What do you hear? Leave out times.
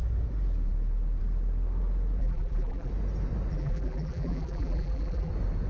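Steady low engine and road rumble inside the cab of a moving VW Saveiro pickup.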